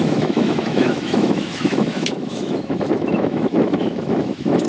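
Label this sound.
boat motor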